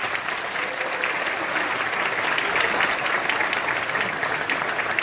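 Audience applauding, many people clapping together at a steady level.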